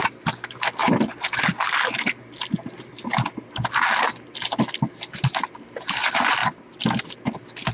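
Wrapped baseball card packs being lifted out of an opened cardboard hobby box: irregular crinkling and rustling of the pack wrappers, with a few soft knocks of cardboard.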